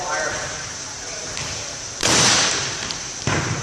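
A volleyball struck hard a little over two seconds in, a sharp smack ringing in the gym, then a softer ball contact about a second later. A brief voice near the start.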